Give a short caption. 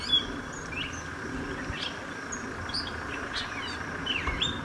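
Small birds chirping, many short, sharp notes, mostly dropping in pitch, coming thick and fast from several birds at once over a steady background hum.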